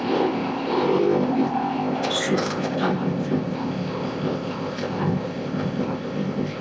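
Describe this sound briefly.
Tosa Electric Railway 700-series tram under way, heard from inside the car. The whine of its nose-suspended (tsurikake) traction motors and gearing drifts in pitch over the rumble of wheels on rail.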